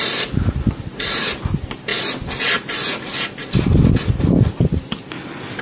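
Scratch-off lottery ticket being scraped off with a small metal edge: a run of short, quick scratching strokes, with a few louder dull bumps against the table about three and a half seconds in.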